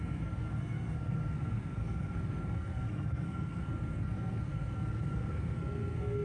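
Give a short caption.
Cabin noise of a Boeing 777-200ER heard at the wing: its Rolls-Royce Trent 892 engines idling on the ground, a steady low rumble with a few steady whining tones.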